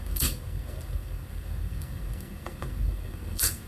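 Two short, faint clicks about three seconds apart against near silence: fingertips and nails pressing small paper planner stickers down onto the page.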